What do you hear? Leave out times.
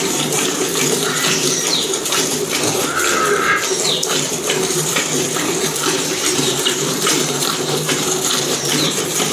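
Hand-milking of a desi cow: rapid, rhythmic squirts of milk from the teats hissing into the milk already in the pail.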